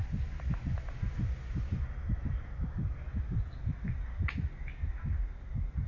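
A steady, fast low pulsing beat, about four thumps a second, with a sharp click about four and a half seconds in.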